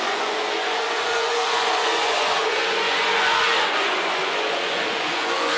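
Several super stock race cars passing one after another with their engines running, a steady overlapping drone whose pitch wavers slowly.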